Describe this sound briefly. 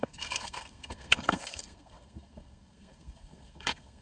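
Drawing pencil scratching on paper in a run of quick strokes.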